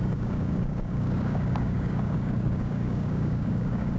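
Motorcycle cruising at highway speed: a loud, steady engine drone under a rush of wind noise.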